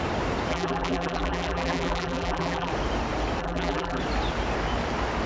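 River water flowing, a steady rush, with a few faint high bird chirps.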